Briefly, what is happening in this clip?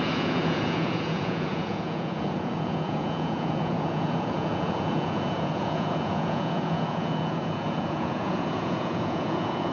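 Airbus A321 jet engines at taxi power as the airliner rolls past close by: a steady rushing jet noise with a low hum and a high whine.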